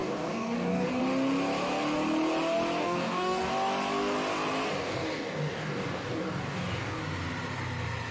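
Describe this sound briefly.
A 1996 Mustang Cobra's swapped-in 5.4 L DOHC V8 from a Lincoln Navigator, breathing through long-tube headers, making a full-throttle pull on a chassis dyno.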